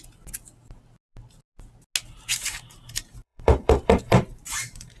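Four quick, sharp knocks in a row, a little past halfway, with brief rustling of trading-card packaging just before and after them.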